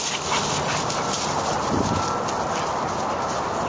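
Dogs play-wrestling, their paws scuffling and scrambling in dry leaves and mulch, with one brief louder sound about halfway through.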